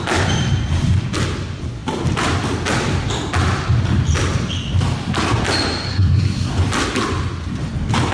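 Footsteps thudding on a wooden squash-court floor during fast lunging footwork, about one to two sharp thuds a second, with a few brief high squeaks of court shoes.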